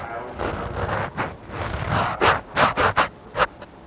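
A person's voice, distant and off-microphone, speaking in short, broken bursts: an audience member asking a question from the floor.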